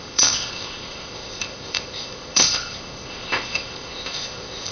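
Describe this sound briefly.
Small metal spatula clinking and scraping against a glass mixing bowl while dumpling filling is scooped out onto a wrapper. Three sharp clinks stand out.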